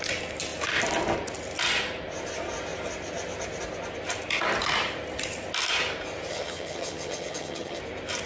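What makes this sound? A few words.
marker pens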